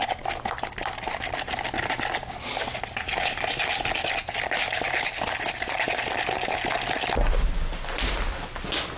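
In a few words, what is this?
epoxy pump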